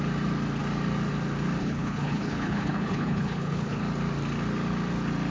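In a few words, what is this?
lawn mower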